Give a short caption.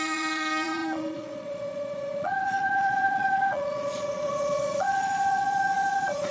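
Electric commuter trains (KRL Commuter Line) approaching and passing with wheel rumble.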